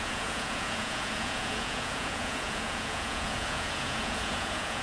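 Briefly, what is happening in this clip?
Heavy rain pouring down steadily in a big thunderstorm, a dense unbroken hiss.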